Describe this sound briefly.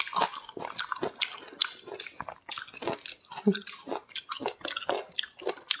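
Close-miked chewing and biting of juicy fruit: quick, irregular wet crunches and mouth smacks.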